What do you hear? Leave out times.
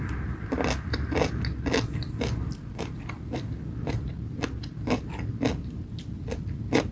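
A person chewing and crunching food close to the microphone.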